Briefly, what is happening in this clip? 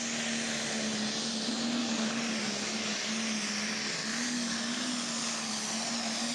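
Pro stock pulling tractor's turbocharged diesel engine at full power under load while pulling the sled.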